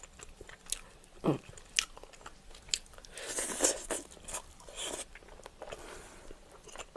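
Close-miked biting and chewing as meat is pulled off a pork bone from spicy pork bone soup, with sharp clicks throughout and a longer noisy stretch about three and a half seconds in.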